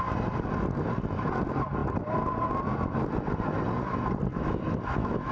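Yamaha YXZ1000R side-by-side's three-cylinder engine running as the car is driven slowly over a rough dirt trail, heard from inside the open cab. A steady high whine sits over the engine note, with frequent knocks and rattles from the bumps.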